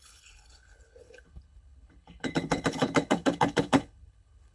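Acetone-and-Varidol mixture poured from a plastic measuring cup into a glass jar: a faint trickle at first, then about halfway through a quick run of glugs, about eight a second, lasting roughly a second and a half.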